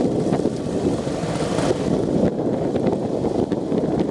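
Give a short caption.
Wind rushing steadily over the microphone of a paraglider in flight.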